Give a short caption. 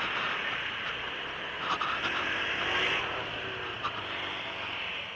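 Yamaha NMAX scooter riding slowly in town traffic: its single-cylinder engine running steadily under a constant rush of wind and road noise on the camera microphone.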